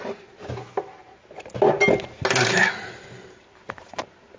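Spatula prying apart taped-down pieces of freshly CNC-cut plywood: a few sharp clicks and knocks with a brief ring, clustered around one and a half to two and a half seconds in, then a few faint ticks.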